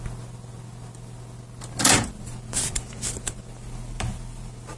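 Cassette deck's transport buttons and mechanism clicking: one sharp clunk about two seconds in, then a few lighter clicks, over a faint steady hum.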